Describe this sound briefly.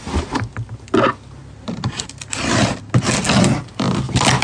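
Cardboard shipping box being handled and opened by hand.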